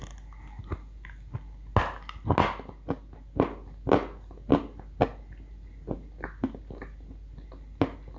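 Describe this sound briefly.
Person biting and chewing dry chunks of edible clay: a run of sharp, irregular crunches.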